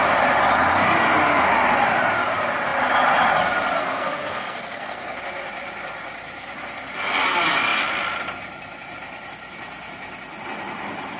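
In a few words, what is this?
truck engine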